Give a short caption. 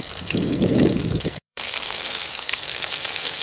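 Battered river crabs deep-frying in hot oil in a large metal wok, the oil sizzling and crackling.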